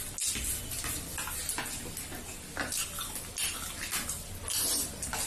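Metal spoons clinking and scraping against bowls and plates while eating, a scattered series of short sharp clinks, the loudest right at the start, just under half a second in and about three and a half seconds in.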